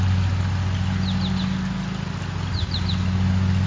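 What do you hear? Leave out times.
Steady low trickle of a small brook.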